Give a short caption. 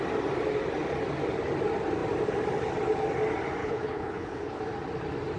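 A passenger train hauled by an electric locomotive rolls in along the platform.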